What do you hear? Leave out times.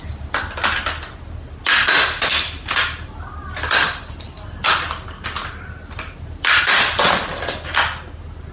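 Hard plastic toy clatter from a Hot Wheels Monster Trucks stunt-tire playset: about a dozen sharp clacks and snaps, several in quick clusters, as the spring launcher is worked and the toy monster truck strikes the plastic track and tire. A faint steady low hum runs underneath.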